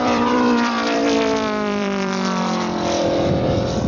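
Moki 250cc five-cylinder radial four-stroke petrol engine of a quarter-scale model P-47 running in flight, its pitch falling steadily, then fading near the end under wind noise on the microphone.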